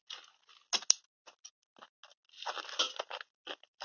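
Wood fire of dry sticks and twigs crackling in a metal fire-pit bowl: scattered sharp pops and snaps, with a denser run of crackles about three seconds in.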